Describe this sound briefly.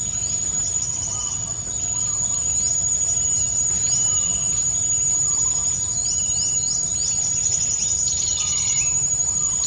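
A steady high-pitched insect drone.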